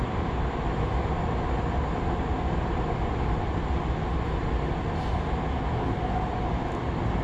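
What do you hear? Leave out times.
Kobe Municipal Subway 6000 series electric train running through a tunnel between stations, heard from inside the car: a loud, steady rumble of wheels and running gear with a steady hum over it.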